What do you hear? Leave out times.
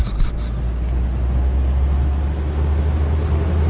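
Electric stand fan running.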